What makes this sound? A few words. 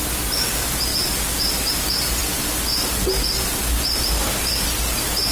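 cat, redstart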